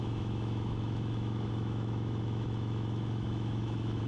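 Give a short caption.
Motorcycle engine running steadily at a constant cruising speed, a low, even drone with no gear changes or revving.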